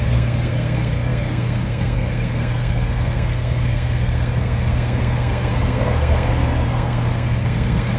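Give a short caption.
Steady low electrical-sounding hum with an even background hiss.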